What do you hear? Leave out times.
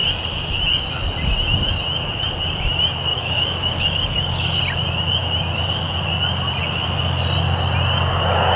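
A dense chorus of spring peepers: a steady, high-pitched wall of rapid peeps.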